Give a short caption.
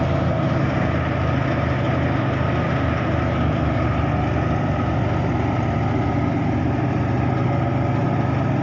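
Massey Ferguson 260 tractor's three-cylinder diesel engine running steadily under load, belt-driving a wheat thresher whose drum whirs as wheat straw is fed in. A loud, even drone with no breaks.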